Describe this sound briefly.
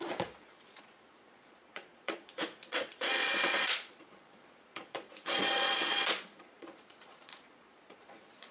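Clicks, taps and scraping of plastic and metal parts of an Acer Extensa 4620 laptop as its chassis and circuit boards are handled and pried apart by hand.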